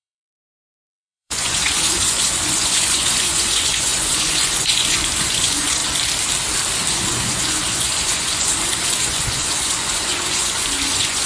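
Steady rain falling, starting abruptly about one and a half seconds in after silence, with faint short low notes now and then in the background.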